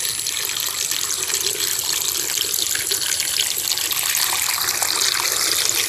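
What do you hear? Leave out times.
Muddy floodwater flowing and trickling at the edge of a swollen river, a steady hiss of water, with a faint high steady tone for much of the time.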